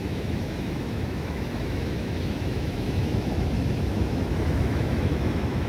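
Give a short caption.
Ocean surf breaking and washing up a sandy beach, a steady rush of waves with wind on the microphone.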